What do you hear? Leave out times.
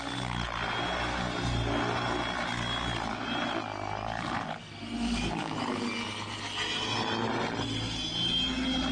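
Electric Align T-Rex 600E radio-controlled helicopter flying aerobatics: the rotor and motor run with a steady high whine.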